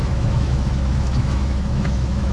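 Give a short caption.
Volkswagen Kombi camper van driving, its engine and road noise a steady low rumble.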